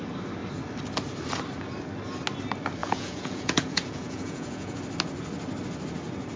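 A small glass cup giving a series of light, sharp clicks and ticks as dried sea lettuce is shaken from it over a plate of food, the loudest few together in the middle, over a steady low hum.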